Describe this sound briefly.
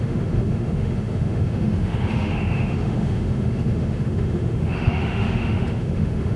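Steady low rumble of a vehicle driving, heard from inside the cabin.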